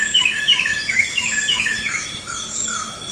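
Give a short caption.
Birds chirping over a steady trill of insects.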